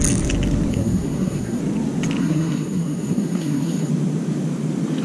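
Cast and retrieve with a spinning rod and reel: a few sharp clicks about the cast at the start, then a low steady background noise with faint, scattered clicks as the reel is cranked.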